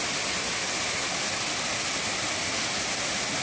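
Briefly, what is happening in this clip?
Waterfall pouring down a steep rock face onto the rocks below.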